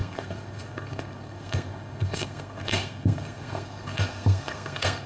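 Fortune-telling cards being dealt one by one onto a felt-covered table: a series of short, light taps and slaps as each card is put down, about seven in all, the sharpest about three seconds in and near the end.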